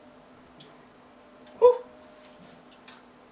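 A man eating a mouthful of pasta, mostly quiet chewing over a low steady hum. There is one short throaty vocal sound about one and a half seconds in, and a small sharp click about a second later.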